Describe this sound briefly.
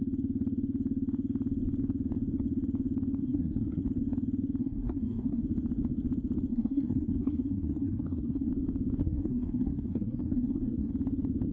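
Motor vehicle engine running steadily as it drives along a rough common road, with many short clicks and rattles.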